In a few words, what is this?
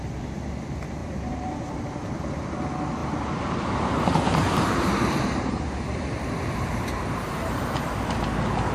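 train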